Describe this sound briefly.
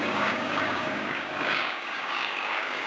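An F-16 jet and a P-51 Mustang fly past together: a steady rushing jet noise with the Mustang's piston-engine drone underneath.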